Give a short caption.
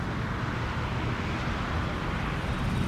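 Airbus KC2 Voyager (A330 MRTT) tanker's Rolls-Royce Trent 700 turbofans running at taxi power: a steady jet hiss over a low rumble.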